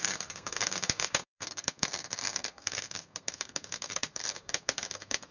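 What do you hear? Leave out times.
Wire-feed (MIG) welding arc crackling and sizzling as a steady rapid crackle, with a few short breaks where the arc stops.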